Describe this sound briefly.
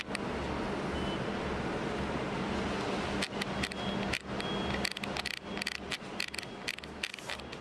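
Wind buffeting the microphone, with frequent crackling knocks over a steady low hum.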